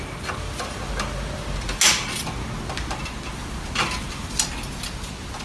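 D-lock being fitted and locked around a bicycle's wheel and frame and a steel rack post: a click at the start, a sharp loud click about two seconds in, then a few lighter ticks.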